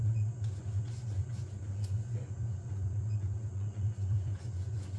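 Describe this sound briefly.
Steady low hum of an Elegoo Neptune 4 Pro 3D printer's fans running while it sits idle during manual bed levelling, with a few faint light clicks from hands handling the paper and the touchscreen.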